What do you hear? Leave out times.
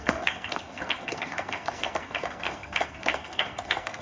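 A line of schoolchildren applauding, a steady run of many overlapping handclaps.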